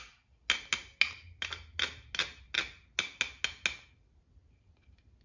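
Hard plastic toy kitchen pieces clicking and tapping together as a plastic toy fish, a plastic plate and a plastic utensil are handled. A quick run of sharp clicks goes on for about four seconds, then stops.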